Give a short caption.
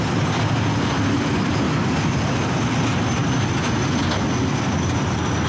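Freight train of covered hopper wagons rolling past close by: a steady, loud rumble of steel wheels on the rails, with faint high-pitched wheel squeal now and then.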